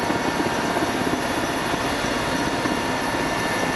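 Mi-17 helicopter heard from inside the cockpit, its twin Klimov TV3-117 turboshaft engines and main rotor running steadily on the ground: a dense, fast low flutter under a steady high turbine whine.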